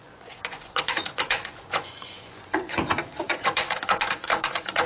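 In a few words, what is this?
bottle jack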